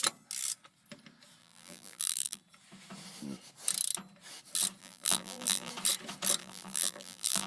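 Socket ratchet clicking in short bursts of quick strokes, running a rusty lower shock-absorber nut off its stud after it has been broken loose. There is a lull between bursts in the first few seconds.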